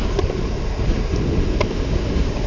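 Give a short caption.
Skateboard wheels rolling fast on a concrete run, a steady rumble mixed with wind buffeting the microphone, with a few sharp clicks here and there.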